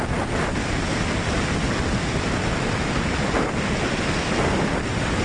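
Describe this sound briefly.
Steady rush of airflow over the microphone of a camera mounted on the wing of a Valenta Volcano R/C sailplane in flight, with no motor whine.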